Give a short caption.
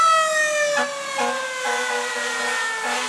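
Fire truck's siren wailing.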